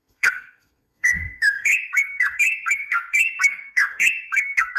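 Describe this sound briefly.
Yellow-vented bulbul singing long runs of rapid, bubbling, chattering notes, broken by short pauses. A few brief low thumps sound among the phrases.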